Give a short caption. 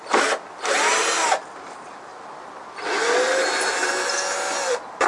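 Cordless drill run in four short trigger bursts, each winding up to speed and back down.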